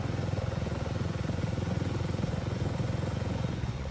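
Motorcycle and scooter engines running steadily at low speed as a group rides in convoy, with a fast, even engine pulse.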